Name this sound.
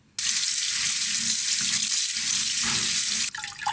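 water tap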